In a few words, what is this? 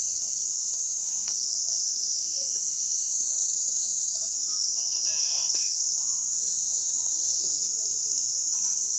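insects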